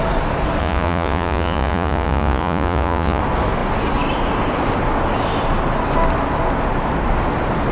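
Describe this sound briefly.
Steady outdoor ambience.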